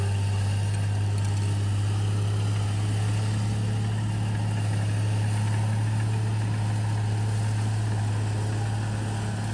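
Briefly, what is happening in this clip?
Heavy construction machine's diesel engine running steadily with a deep drone.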